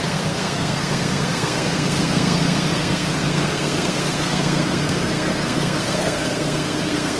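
Steady outdoor background noise with a low hum, and a faint high ticking repeating a few times a second.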